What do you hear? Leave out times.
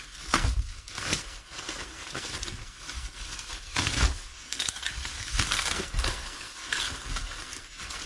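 Bubble wrap being cut open with a box cutter and pulled apart: continuous crinkling and rustling of plastic, with irregular sharp crackles and crunches.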